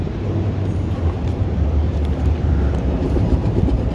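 A steady low outdoor rumble, with faint scrapes of a coin rubbing the coating off a scratch-off lottery ticket.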